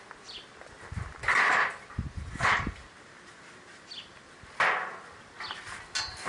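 A few short scrapes and knocks, about one every second or two, the loudest about one and a half seconds in: building materials or tools being handled on top of a masonry wall.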